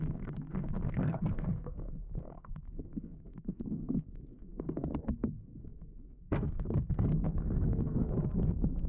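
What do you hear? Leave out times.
Seawater sloshing and gurgling right at the microphone as a spearfisher swims.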